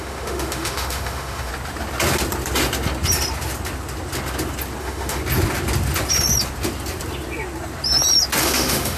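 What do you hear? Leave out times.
Domestic pigeons cooing in a loft.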